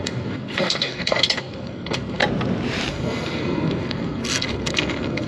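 Sharp metallic clicks and clinks of a hex key turning the last mounting bolt of a motorcycle's metal skid plate, a cluster about half a second in and a few more near the end.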